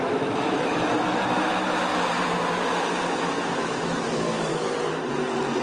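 A pack of dirt modified race cars racing together, their many V8 engines blending into a loud, steady drone.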